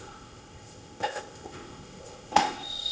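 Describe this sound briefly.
Hands handling a cylindrical watch box and its lid: a few light taps and knocks as the box is turned and the lid is fitted.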